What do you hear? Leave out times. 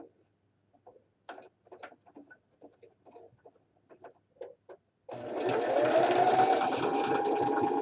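Electric sewing machine zigzag-stitching fabric: a few faint clicks and rustles of fabric handling.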